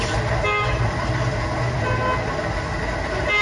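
Two short vehicle horn toots, one about half a second in and a louder one near the end, over a steady low rumble.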